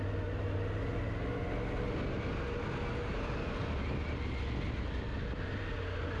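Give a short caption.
Triumph Tiger 900 GT's three-cylinder engine running under way, its note rising and falling slowly with the throttle over a heavy, steady low rumble.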